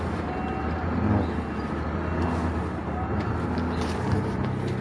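A steady low mechanical hum, like an engine idling, with a faint knock or two.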